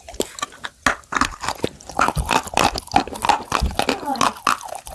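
Close-miked biting and chewing of Turkestan clay coated in clay paste: dry, crackly crunches, sparse at first and then coming thick and fast from about a second in.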